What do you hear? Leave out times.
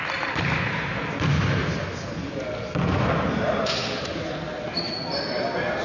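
Basketball game in a gym hall: a ball being dribbled on the wooden court, with short high sneaker squeaks and people talking and calling out through it.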